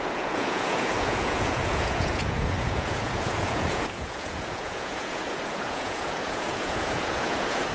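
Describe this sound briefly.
Fast-flowing creek water rushing steadily, with wind buffeting the microphone in gusts.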